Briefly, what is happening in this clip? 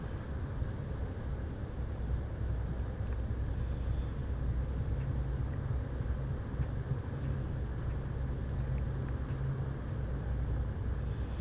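Steady low rumble of an Amtrak California Zephyr passenger car rolling along the track, heard from inside the car.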